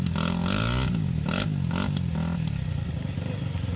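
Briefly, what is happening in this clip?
Sport quad's engine revving hard over and over, its pitch rising and falling, as the quad sits stuck in deep mud with its rear wheels spinning.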